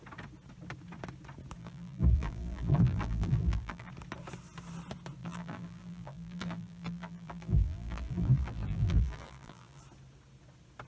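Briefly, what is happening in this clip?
Scattered knocks and thumps inside the car's cabin.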